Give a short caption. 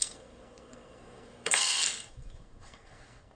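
Coffee beans rattling and clinking from a small metal cup into an espresso machine's grinder hopper in several loud spells.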